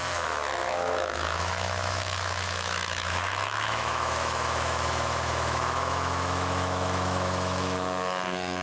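Super 22 Bushmaster light aircraft's engine and propeller running at takeoff power on its ski takeoff run, steady and loud. Near the end it shifts in pitch as the plane passes close by.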